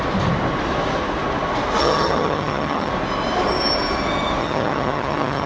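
Steady background hiss and hum with a faint, even high whine running through it.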